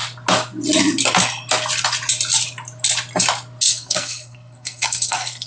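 Metal fork stirring and tossing cold spaghetti with beaten egg and shredded carrot in a dish: wet squishing with irregular clicks of the fork against the dish, the loudest a little under four seconds in.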